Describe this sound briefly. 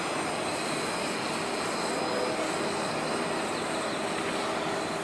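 Steady outdoor background drone: an even rushing noise with faint steady hum tones in it, like a distant engine, unchanged throughout.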